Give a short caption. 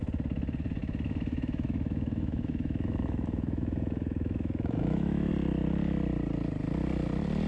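Motorcycle engine running under way, its note rising and falling with the throttle a few times.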